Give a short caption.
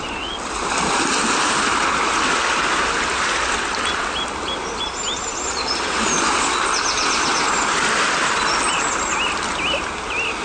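Nature ambience.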